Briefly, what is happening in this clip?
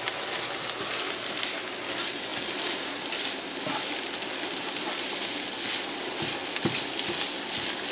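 Scrambled eggs with chopped green peppers sizzling in a nonstick skillet, stirred and scraped along the pan with a silicone spatula; a steady sizzle with many light strokes.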